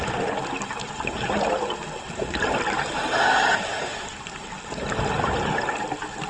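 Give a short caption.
Scuba diver's regulator breathing underwater.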